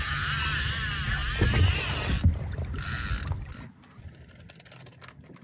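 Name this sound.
fishing reel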